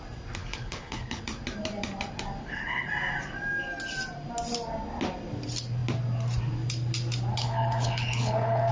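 Wire whisk beating thick corn muffin batter in a plastic mixing bowl: irregular clicks and scrapes of the tines against the bowl. Pitched calls sound in the background about two and a half seconds in and again near the end, and a low steady hum starts about five and a half seconds in.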